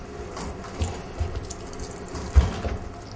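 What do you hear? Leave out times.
Half a kiwi being pressed and twisted on a stainless-steel citrus reamer to squeeze fresh juice: wet squelching and scraping with irregular soft knocks and clicks.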